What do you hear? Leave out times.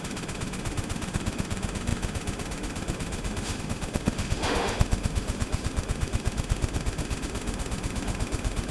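Fiber laser marker (JPT MOPA 50 W) engraving a photo into metal: a steady, very fast buzzing from the scanning head and the crackle of metal being burnt away, over a steady low hum.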